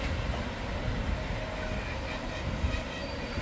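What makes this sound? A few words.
train wheels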